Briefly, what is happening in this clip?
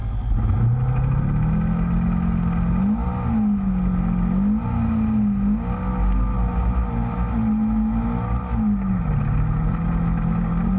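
Polaris RZR XP 900 side-by-side driving in sand: its engine runs hard under heavy rumbling wind and ride noise on an onboard camera.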